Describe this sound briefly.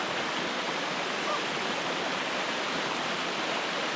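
Small waterfall sheeting down a sloping rock slab: a steady, even rush of water.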